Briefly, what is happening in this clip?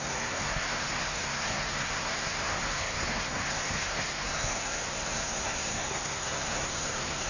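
Corn sheller driven by a small single-cylinder diesel engine, running steadily under load as cobs are threshed, with a continuous rushing rattle of shelled kernels pouring from the chute.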